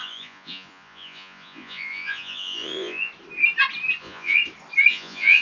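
Birds chirping: a high, wavering run of notes about two seconds in, then short high chirps repeated about twice a second.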